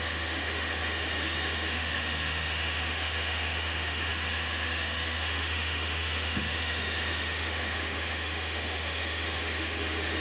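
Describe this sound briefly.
Electric buffing polisher running steadily with a steady low hum, its pad working cutting compound on a plastic headlight lens. This is the first cut of a headlight restoration, kept going after the compound's wet layer has dried.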